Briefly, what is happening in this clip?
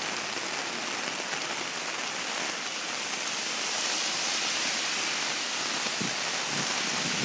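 Heavy rain pouring down onto a wet paved street and an umbrella overhead, a loud steady hiss. A few brief low knocks come through it.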